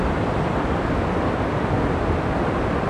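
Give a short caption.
Steady rush of water from a small waterfall and shallow stream flowing over pebbles.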